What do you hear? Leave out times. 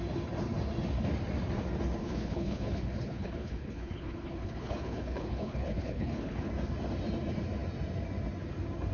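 Freight train flatcars rolling past close by: a steady rumble of steel wheels on rail with rapid clickety-clack over the rail joints. A faint steady whine comes and goes.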